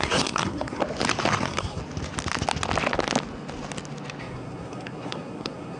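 Handling noise of a phone camera being set up: rubbing, crackling and clicking against the microphone, which stops about three seconds in, leaving a faint low hum and a few light clicks.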